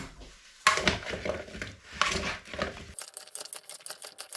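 A metal spoon stirring chopped vegetables in a ceramic bowl, clattering and scraping against the bowl. In the last two seconds this turns into a quieter, fast run of light clicks.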